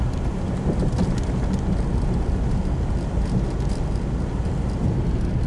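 Car driving slowly, its engine and tyres making a steady low rumble heard from inside the cabin, with a few faint light clicks.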